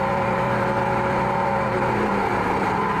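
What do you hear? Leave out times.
Engine-driven high-pressure sewer jetter running steadily while its hose is worked down a grease-clogged drain line.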